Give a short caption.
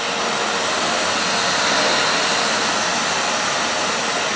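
Hoover Dual Power Max upright carpet cleaner running steadily while extracting on carpet, a loud even motor-and-suction noise with a faint tone that comes and goes.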